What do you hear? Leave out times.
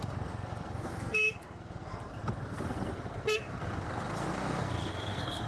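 Motorcycle riding at low speed, its engine running under steady wind noise on a helmet-mounted microphone.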